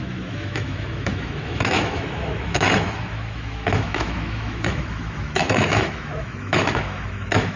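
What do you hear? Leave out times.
A steady hiss broken by about a dozen sharp, irregular cracks and clicks, some in quick pairs and a cluster near the three-quarter mark.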